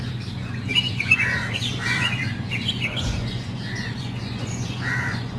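Birds at dawn: crows cawing every second or so, with quicker chirps from smaller birds for a couple of seconds early in the stretch, over a steady low hum.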